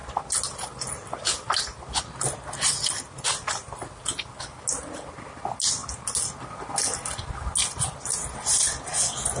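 A person chewing lamb birria close to the microphone: a faint, irregular run of wet mouth clicks and smacks, several a second, with one louder click about five seconds in.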